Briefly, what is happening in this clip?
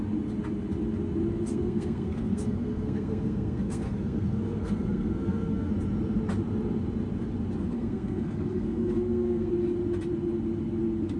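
Cabin drone of a Boeing 737 MAX 8-200 with its CFM LEAP-1B engines running at idle, heard inside the cabin.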